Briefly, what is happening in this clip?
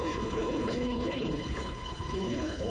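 R188 subway train running into an elevated station on the 7 line.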